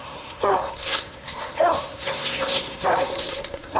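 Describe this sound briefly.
Water gushing from a hand pump's spout into a metal tub.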